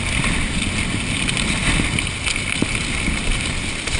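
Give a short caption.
Mountain bike ridden over a dirt trail: a steady rumble of knobby tyres on the ground, with the frame and parts rattling and many small clicks and knocks.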